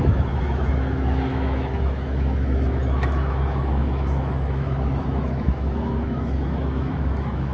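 Steady low drone of motor vehicles, with a held engine-like hum over a wash of traffic noise.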